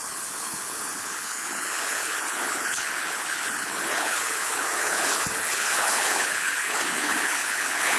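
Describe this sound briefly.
KiCA Jetfan 2 electric air blower running at high speed: a loud rush of air with a very high whine.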